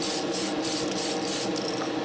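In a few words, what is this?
spray can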